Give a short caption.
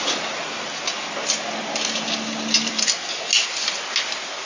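Small metal parts (a short metal tube and nuts) clicking and tapping against each other as they are handled and fitted together: a scattering of light, sharp clicks at uneven intervals.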